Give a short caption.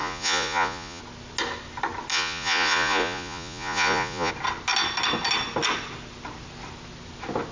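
Metal clicks and clinks of bolts being put in by hand through a motorcycle's rear brake reservoir relocation bracket. The clicks are irregular.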